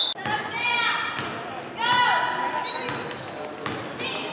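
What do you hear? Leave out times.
A basketball dribbling on a hardwood gym floor under the voices of players and spectators calling out, all echoing in a large gymnasium.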